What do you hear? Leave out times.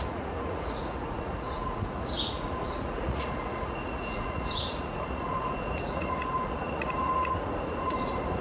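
Distant train approaching on the rails.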